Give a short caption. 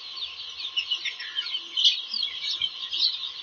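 A large flock of young chicks peeping continuously in a dense, high-pitched chorus, with a few lower calls now and then.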